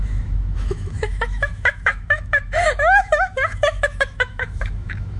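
A person giggling in short, broken bursts, from about half a second in until about four seconds in.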